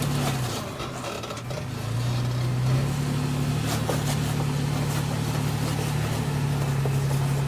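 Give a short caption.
Toyota FJ Cruiser's 4.0-litre V6 engine running at low revs while rock crawling, its note rising and falling as the throttle is eased off and fed in again.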